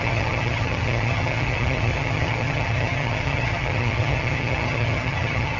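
Steady rush of high-pressure water gushing from a fire hydrant sheared off by a vehicle: a deep, even rumble with a hiss over it.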